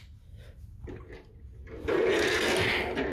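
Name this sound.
toy train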